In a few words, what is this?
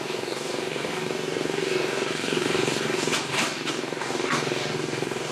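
engine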